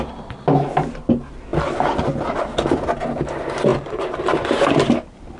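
Cardboard packaging being handled: the flaps of a small inner accessory box are lifted and folded back and hands reach inside, giving irregular rustles and scrapes with a few sharp taps. The handling stops about five seconds in.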